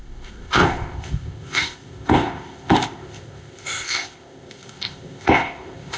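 A Bajiquan practitioner's foot stamps and strikes on asphalt: four loud, sharp thuds, two of them close together, with lighter scuffs and short swishes between.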